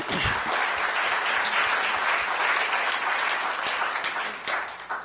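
Audience applause, with panelists on stage clapping along; it starts abruptly and fades out about five seconds in.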